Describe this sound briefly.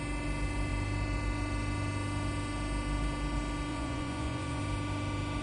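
Behringer Kaltenbach HBP 263N horizontal bandsaw running: a steady mechanical hum with several fixed tones as its saw head feeds down toward a round steel bar.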